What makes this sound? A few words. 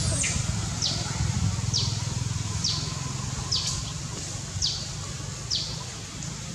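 bird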